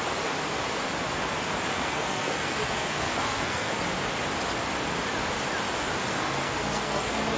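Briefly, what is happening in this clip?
A steady, even rushing noise, unbroken throughout.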